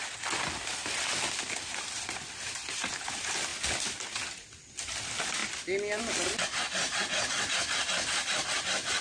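Sandpaper rubbed quickly back and forth over a dry bamboo culm, in even strokes several a second, sanding the skin to bring out its brown pattern.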